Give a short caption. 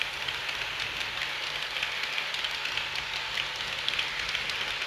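HO-scale model train, an SBB Re 4/4 IV locomotive with its coaches, rolling along the track.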